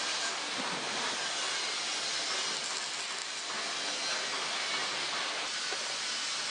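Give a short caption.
MIG welding steel rings: a steady, loud hissing crackle of the welding arc.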